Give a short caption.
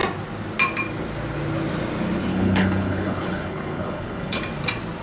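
A metal spoon clinking against a glass bowl and a metal-rimmed serving dish as soaked dahi vadas are lifted out and laid down: about seven sharp, separate clinks, a few of them ringing briefly.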